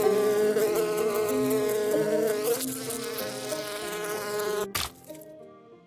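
A bee buzzing loudly, its pitch wavering, cut off about five seconds in by a single sharp crack, after which faint short notes fade away.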